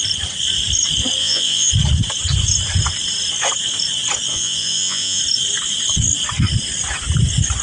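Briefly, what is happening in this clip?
Steady high chirring of insects, crickets or the like, across the fields, with a few dull low thumps of footsteps on soft wet ground.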